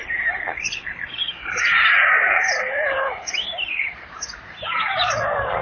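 White stork chicks begging at the nest with hoarse calls that glide up and down in pitch, loudest about two seconds in and again near the end. A small bird chirps high and evenly, about once a second.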